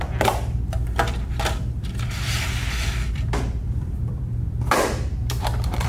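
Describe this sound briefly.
Plastic takeout containers being unpacked and set down on a table: a series of sharp knocks and clicks as containers and their clear plastic lids touch the tabletop, with rustling of the packaging and paper bag in between.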